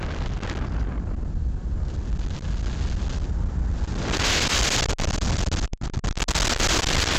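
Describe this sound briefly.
Heavy wind rushing on the microphone of a camera riding on a moving Yamaha RayZR scooter, with the scooter's small single-cylinder engine running steadily underneath.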